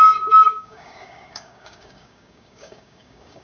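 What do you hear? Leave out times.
A small toy whistle blown in short repeated notes, held notes and pitch slides, a rough wandering tune in three phrases with pauses between them, the last ending on a falling slide.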